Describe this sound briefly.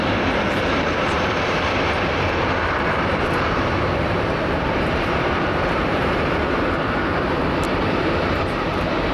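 Twin jet engines of an Airbus A319-100 airliner running at high thrust on the takeoff roll: a steady, loud jet noise that holds level throughout.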